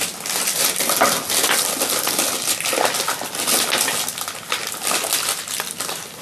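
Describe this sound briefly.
Plastic packaging crinkling and rustling under irregular handling, with scattered louder crackles, as new speakers are unwrapped and lifted out of their box.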